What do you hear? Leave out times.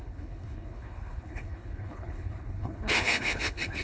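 Snow crunching and swishing as a person drops into it and sweeps arms and legs to make a snow angel.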